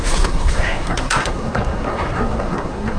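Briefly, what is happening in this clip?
An upside-down jon boat being carried over leaf litter and set down onto wooden pallets: footsteps, rustling and handling noise, with a few dull thumps.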